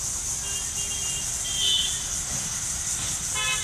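Several short vehicle horn toots in the distance. A brighter one comes about two seconds in, and a fuller, buzzier honk shortly before the end. Under them runs a steady high hiss.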